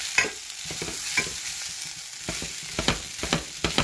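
Wooden spatula scraping and knocking against a frying pan in irregular strokes as shrimp and vegetable fried rice is stirred, with the rice sizzling underneath.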